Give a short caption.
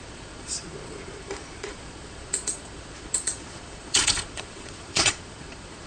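Computer keyboard typing in scattered, irregular keystrokes.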